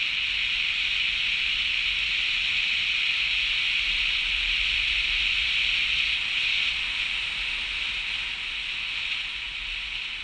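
A car driving on a hard-packed snow road sanded with gravel: a steady hiss of tyres on gravel and snow over a low road rumble, swelling slightly and easing a little near the end.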